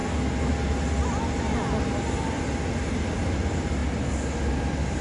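Steady jet airliner engine noise with a deep rumble and a faint steady whine.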